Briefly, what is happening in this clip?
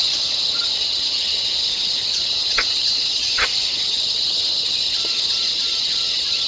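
Steady high-pitched chorus of insects.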